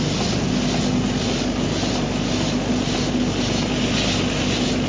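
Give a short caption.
Rice grains pouring through the stainless-steel hoppers of a packing machine: a hiss over the machine's steady hum.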